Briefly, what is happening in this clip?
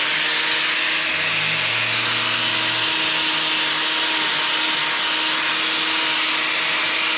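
Handheld power tool, likely an angle grinder of the kind used for cow hoof trimming, running steadily at full speed.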